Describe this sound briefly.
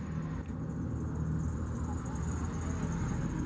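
Road traffic with a heavy diesel engine running at a steady pitch, and a car passing.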